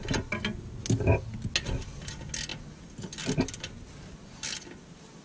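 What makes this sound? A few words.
ratchet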